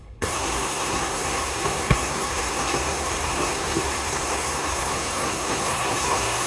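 KitchenAid tilt-head stand mixer switching on under half a second in and running steadily, its wire whip beating chilled, solidified body butter in a stainless steel bowl. A few faint clicks come just before the motor starts.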